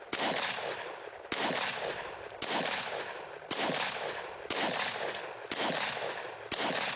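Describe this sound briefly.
Pistol firing .357 SIG rounds (125-grain Speer Gold Dot hollow points).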